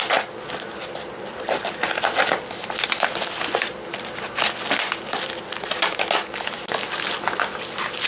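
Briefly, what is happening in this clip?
Crinkly plastic packaging and a padded mailer being handled and unwrapped by hand.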